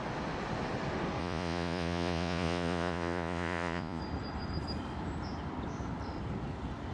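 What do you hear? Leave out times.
Diesel locomotives running light past, a steady mix of engine and wheel-on-rail noise that swells and fades slightly.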